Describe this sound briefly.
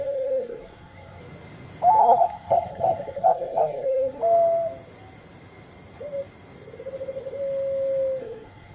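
Bangkok-line zebra dove (perkutut) cooing.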